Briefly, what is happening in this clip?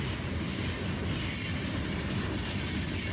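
A slow freight train's cars rolling past on a curve: steel wheels rumbling over the rails, with a high steady squeal from the wheels grinding against the curved rail.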